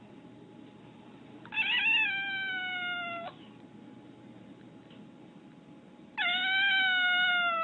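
Domestic cat giving two long, drawn-out meows, the first about one and a half seconds in and the second, longer one near the end, each sliding slowly down in pitch.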